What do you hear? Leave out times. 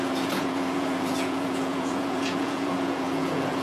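Steady machine hum holding one low pitch.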